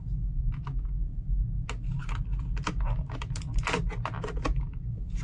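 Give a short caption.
Small hand tools and their plastic case from a Tamiya Basic Tool Set being handled: irregular clicks and taps, in clusters, over a steady low hum.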